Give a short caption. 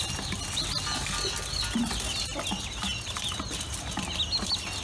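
A group of Pekin ducklings peeping without pause, a dense chorus of short, high cheeps.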